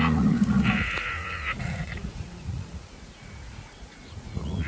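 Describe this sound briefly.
Animal calls in a hyena attack on a buffalo and her calf.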